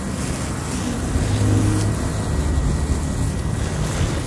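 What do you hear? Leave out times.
Water from a garden hose spraying steadily onto potted plants and soil.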